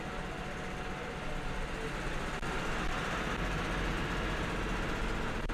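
Engine of a river ferry launch running steadily with an even low hum.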